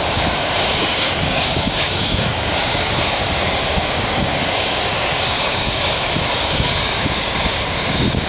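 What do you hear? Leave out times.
LNER Peppercorn A1 Pacific steam locomotive Tornado working hard up a steep bank at a crawl. Its three-cylinder exhaust, heard from a carriage window several coaches back, is a steady, dense rush of sound with no let-up.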